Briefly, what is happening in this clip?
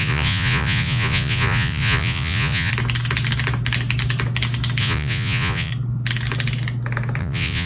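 Typing on a Forever65 custom mechanical keyboard with lubed Hyperglide Black linear switches on a carbon fibre plate and GMK keycaps.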